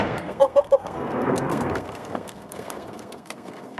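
Aftermath of a large tannerite explosion: the blast's rumble dies away over the first couple of seconds while falling debris patters and clicks down. About a second in come three quick pitched blips, evenly spaced.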